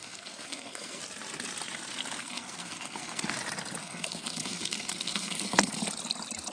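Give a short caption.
Water pouring from an animal-skin water bag into a plastic bottle.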